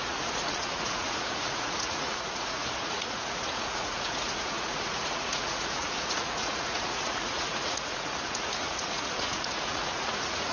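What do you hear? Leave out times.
Heavy monsoon downpour: steady rain falling on trees and flooded ground, with many small sharp drop ticks.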